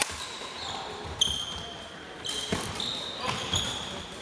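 Badminton rally on a wooden sports-hall floor: a few sharp racket strikes on the shuttlecock and repeated short high squeaks of players' court shoes, in an echoing hall.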